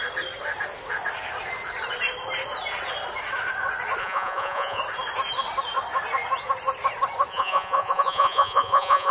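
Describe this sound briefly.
Damara red-billed hornbill calling.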